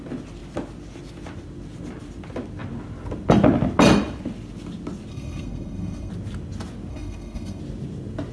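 Thin yufka pastry sheets rustling and crinkling as hands fold them over the filling in a baking dish, with a short, loud clatter about three and a half seconds in.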